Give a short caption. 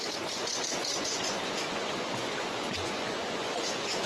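Fast-flowing river water rushing steadily, with several short bursts of rapid high clicking at irregular intervals.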